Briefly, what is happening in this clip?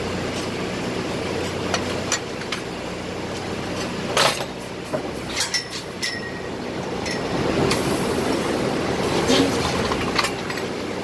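Drilling rig floor machinery running with a steady drone, broken by sharp metallic clanks of tools and drill pipe.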